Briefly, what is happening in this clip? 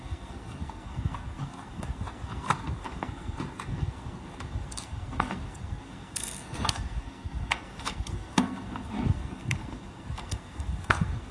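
A small screwdriver working screws in plastic RC digger parts and the parts being handled on a wooden table: irregular clicks and taps, with a few short scrapes.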